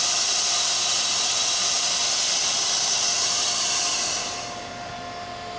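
An SRT CRRC Qishuyan (QSY) diesel-electric locomotive standing with its engine running: a loud hiss of venting air cuts off about four seconds in, over the steady engine and a thin, steady whine.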